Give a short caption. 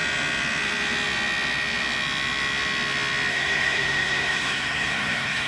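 Vintage Cincinnati tool and cutter grinder spinning a 6-inch diamond parting wheel at about 4500 rpm as it cuts through thick carbide: a steady high whine over a constant hiss.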